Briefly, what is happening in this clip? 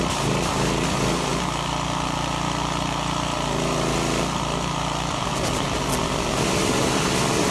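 Pressure washer's small engine running steadily under the hiss of its high-pressure water spray striking the mud-caked plastic body of an ATV. The engine's note shifts several times.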